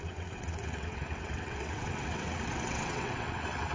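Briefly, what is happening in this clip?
Minibike's small engine running as it is ridden, its pitch rising and falling with the throttle.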